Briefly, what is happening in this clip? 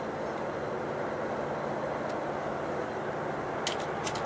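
Diesel freight locomotives approaching from a distance: a steady engine drone and rumble that grows slowly louder.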